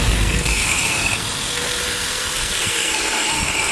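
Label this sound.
motorcycle engine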